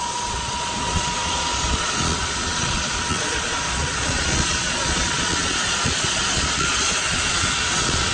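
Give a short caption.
Steady jet turbine noise.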